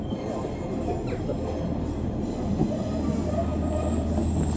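Class 142 Pacer diesel railbus approaching slowly, its diesel engine running with a steady low hum that grows louder about halfway through. A thin high wheel squeal sets in near the end as the wheels take the curve.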